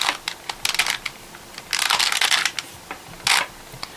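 Plastic layers of a Rubik's 2x2 cube clicking and clacking as they are turned by hand, in quick bursts of several turns: one at the start, one about a second in, a longer one around two seconds and a last click near the end.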